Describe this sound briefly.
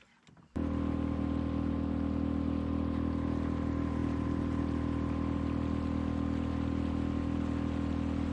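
Outboard motor on a small inflatable boat running steadily under way.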